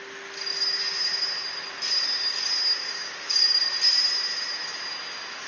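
Altar bells rung at the elevation of the chalice, signalling the consecration. They ring out high and clear from about half a second in, are struck again about two and three and a half seconds in, and die away near the end.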